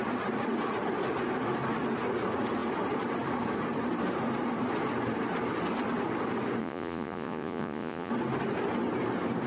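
Miniature ride-on tourist train running steadily along its track, heard from one of its cars.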